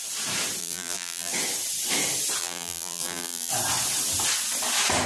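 Loud, uneven hissing noise broken by short crackles.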